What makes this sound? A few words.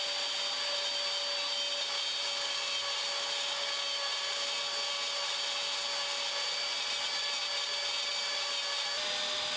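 router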